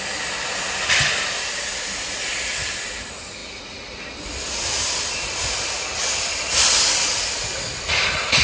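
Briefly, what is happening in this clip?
Shay geared steam locomotive moving slowly up to a log car to couple, with steam hissing in swells.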